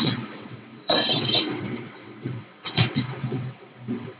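Metal hand tools and small steel rifle parts clinking against each other and the bench. There are two sharp clinks with a brief ring, about a second in and again about three seconds in, between quieter handling noise.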